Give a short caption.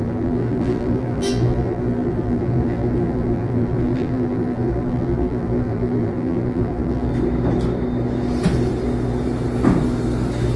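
Dover Impulse hydraulic elevator answering a hall call: a steady low hum while the car comes.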